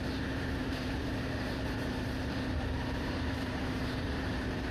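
A steady low machine hum with one constant tone, unchanging throughout.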